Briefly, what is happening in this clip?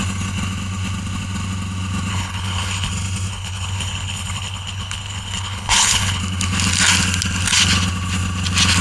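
Snowmobile engine idling steadily, with repeated bursts of crunching and scraping in packed, slushy snow around the stuck sled.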